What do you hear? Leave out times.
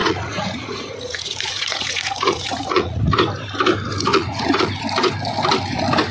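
Water gushing and splashing through an irrigation pipe outlet, with a stream spurting from a leaking side valve, a busy irregular gurgle and splatter.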